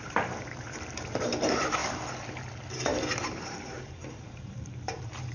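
Slotted metal spoon stirring chicken and yogurt in a metal cooking pot, scraping against the pot every second or so, over the sizzle of the hot oil.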